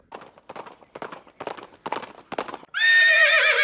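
Horse hooves clip-clopping in a string of about ten even steps, then a loud horse whinny about three seconds in, its call wavering and falling slightly in pitch.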